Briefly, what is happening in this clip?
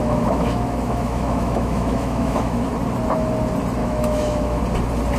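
Cabin noise of an N700-series Shinkansen train slowing into a station: a steady low rumble with a faint whine that slowly falls in pitch, and scattered clicks as the wheels cross points.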